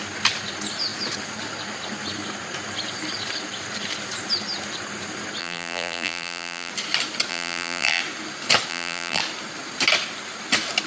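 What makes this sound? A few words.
hoe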